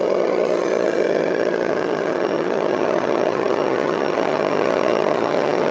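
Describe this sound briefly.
Radio-controlled model trucks with their sound modules playing a steady running diesel engine.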